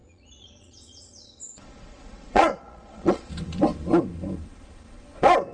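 Dog barking in a string of short, sharp barks, about six loud ones with gaps between them, starting about two seconds in. Before that, brief high bird chirps.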